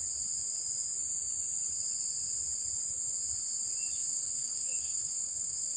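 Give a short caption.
Steady, high-pitched chorus of insects such as crickets, unbroken throughout.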